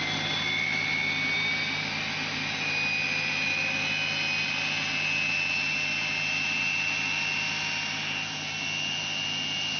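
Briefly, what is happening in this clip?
Pratt & Whitney JT8D turbofan on a Boeing 737-200 being dry motored by its air starter, with no fuel.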